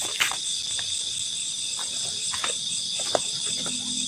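Crickets and other night insects chirring in a steady high-pitched chorus, with a few faint scattered clicks.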